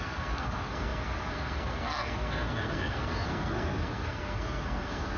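Eurasian coot giving three short, sharp calls a few seconds apart over a steady low background rumble.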